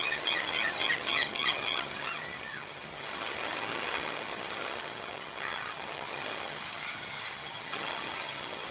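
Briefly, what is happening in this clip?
Surf washing onto a beach, the wash rising and falling in slow swells.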